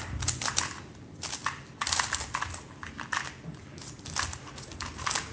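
Plastic speedcubes being turned quickly by hand: a fast, irregular run of light clicks and clacks as two 3x3 puzzle cubes are solved at the same time.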